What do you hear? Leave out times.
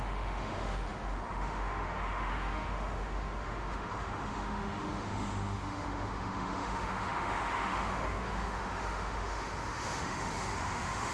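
GEPRC Cinelog 35 cinewhoop drone's motors and propellers whining, the pitch rising and falling as the throttle changes, over a steady low rumble.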